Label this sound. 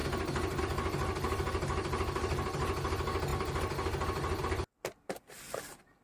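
packaging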